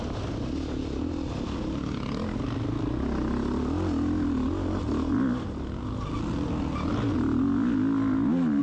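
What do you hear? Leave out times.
Enduro motorcycle engine revving up and down over and over.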